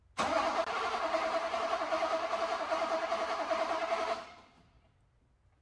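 Starter cranking the Mercedes 500SEC's M117 V8 for about four seconds, starting abruptly and then dying away, without the engine catching. The coil is firing but, by the diagnosis that follows, the original ignition coil is not producing enough high voltage to start the car.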